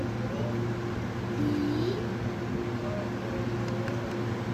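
Steady low mechanical hum with a constant tone, and faint background voices.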